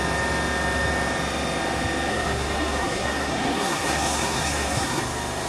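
Second-generation Glasgow Subway train standing at the platform with its doors open, a steady mechanical hum with several fixed whining tones over it.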